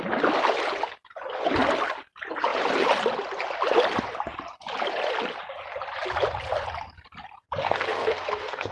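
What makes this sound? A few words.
wading water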